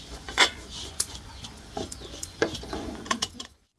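Scattered light clinks and knocks of metal dishes and utensils being handled, a few seconds apart, cutting off to a brief silence near the end.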